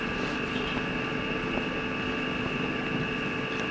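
Steady hum and hiss of an old film sound recording: several constant tones over an even hiss, with no other event.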